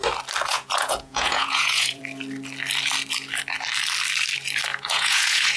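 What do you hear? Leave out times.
Peel-off face mask slime being kneaded and squished by hand, giving sticky, crackly popping and squelching.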